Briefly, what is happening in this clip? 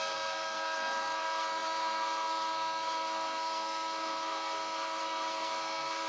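DeWalt router spinning on a Shapeoko 3 CNC machine as its bit cuts a circular groove in MDF: a steady, high machine whine with several held tones over a constant rush. A vacuum is drawing dust through the router's brush dust shoe.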